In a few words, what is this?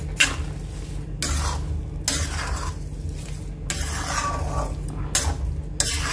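stirring pan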